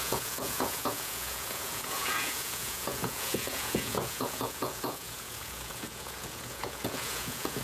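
Food sizzling and frying hard in a wok over a high flame, with a metal ladle stirring, scraping and knocking against the wok in quick runs of clanks, busiest in the middle.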